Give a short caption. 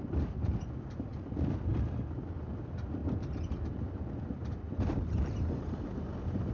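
Minibus driving in city traffic, heard from inside the cab: a steady low engine and road rumble, with a few short thumps from the body as it rides over bumps.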